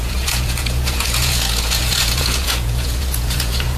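Small seed beads clicking lightly against paper and card as fingers press them into hot glue, a few scattered soft ticks over a steady low hum.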